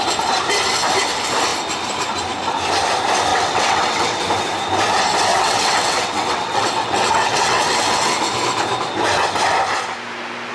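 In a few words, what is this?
light rail train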